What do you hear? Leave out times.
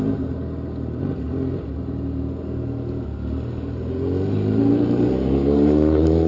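Kawasaki Z1000 inline-four running very loud through an exhaust with its dB-killer baffle removed.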